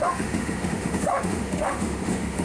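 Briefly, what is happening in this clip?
Jawa 350 TS (type 638) two-stroke twin-cylinder engine idling steadily through its twin silencers. A dog barks repeatedly over it in runs of short barks.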